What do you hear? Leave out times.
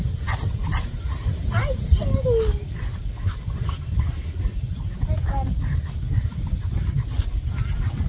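Wind rumbling on the microphone over calves sucking and slurping at milk feeding bottles.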